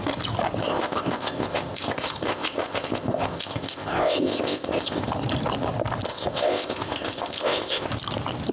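Close-miked eating sounds: wet chewing and smacking of saucy spicy noodles, with slurps as a mouthful of noodles is drawn in, a dense run of irregular moist clicks.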